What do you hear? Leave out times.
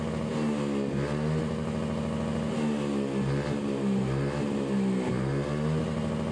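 Yamaha Mio Soul GT 125 scooter's single-cylinder 125 cc four-stroke engine running through a newly fitted SKR standard-racing aftermarket muffler, revved over and over.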